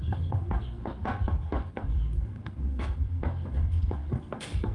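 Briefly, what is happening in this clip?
A kitchen knife slicing hotdog sausages on a plastic cutting board.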